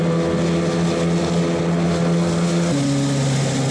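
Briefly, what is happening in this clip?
Small tiller outboard motor pushing an aluminium boat along at speed, running steadily with water rushing along the hull.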